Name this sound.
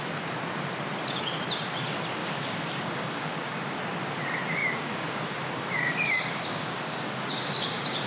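birds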